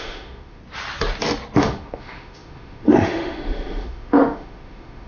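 Handling sounds: several sharp knocks and clicks with rustling between them as a camera on a flexible tripod is shifted and a small plastic light-up ball is picked up from a concrete ledge. The loudest knock comes a little under two seconds in.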